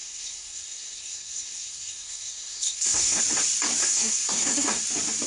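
Onion, tomato and spice masala sizzling in oil in an aluminium kadai, being sautéed until the tomatoes soften. From about two and a half seconds in it gets louder, with a spatula scraping and stirring against the pan in repeated strokes over the sizzle.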